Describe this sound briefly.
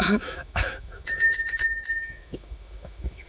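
Metal fork tapping a stemmed wine glass: sharp clinks that each ring briefly at a steady pitch. They come in short runs.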